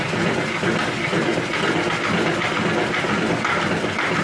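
A hand-worked salad spinner spinning, a steady whir with a rhythmic clatter, as it spins the water out of freshly washed lettuce.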